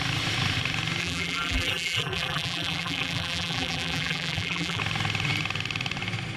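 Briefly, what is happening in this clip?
A 2003 Arctic Cat F7 snowmobile's two-stroke twin engine running under way.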